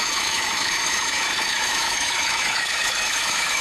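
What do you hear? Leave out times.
Borewell drilling rig running steadily while drilling, as the cuttings are flushed out of the hole: a constant, loud mechanical noise with a strong hiss that does not change.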